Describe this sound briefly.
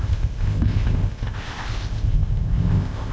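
Wind buffeting the microphone of a camera carried by a skier moving downhill, under the hiss and scrape of skis on packed snow that swells and fades with the turns.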